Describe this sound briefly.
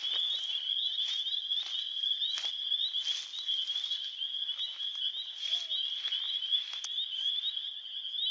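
Frog chorus from a flooded marsh: many high-pitched calls overlapping into one steady, shrill din.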